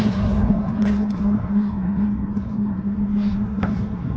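Steady mechanical hum holding one low pitch, with a light click or tap about a second in and another near the end.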